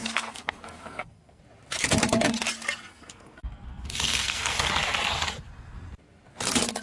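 A car tyre rolling over and crushing objects: a plastic drink cup and celery stalks crack and crunch. The sound comes in about four separate bursts, one of them a longer hissing rush about three and a half seconds in.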